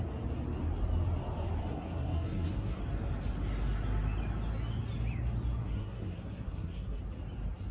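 Insects chirping outdoors in a quick, even pulse, over a faint low rumble.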